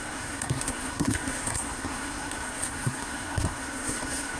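Scattered, irregular clicks and taps from a computer keyboard and mouse, a few of them sharper than the rest, over a faint steady electrical whine.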